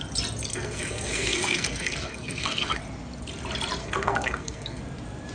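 Milk poured from a steel jug into a stainless steel saucepan, splashing into the pan as it fills; the pouring stops about four and a half seconds in.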